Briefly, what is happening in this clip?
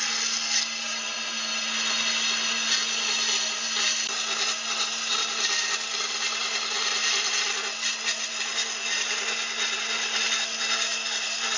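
Band saw running and cutting along curves through a thick wooden board: a steady motor hum under the continuous rasp of the blade in the wood.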